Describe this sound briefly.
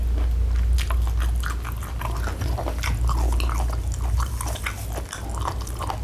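Close-miked ASMR chewing and biting of raw leafy greens with sambal, many short sharp mouth clicks and crunches, over a steady low hum.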